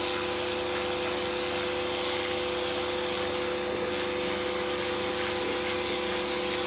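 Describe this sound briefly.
Pressure washer running steadily: an even motor hum under the hiss of the water jet spraying onto cloth pants laid on concrete.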